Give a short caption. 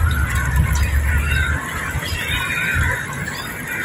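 Smooth-coated otters calling to one another with irregular, continuous high chirps and squeaks as the group swims.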